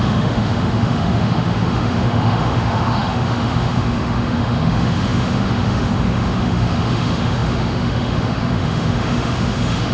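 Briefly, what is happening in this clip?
Steady low hum and rumble of outdoor urban background noise, with no passing events.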